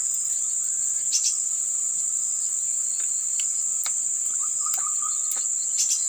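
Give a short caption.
Steady, high-pitched drone of insects, unbroken.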